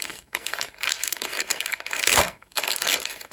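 Plastic courier mailer bag crinkling and crackling as it is handled and worked open, with a louder crinkle about two seconds in.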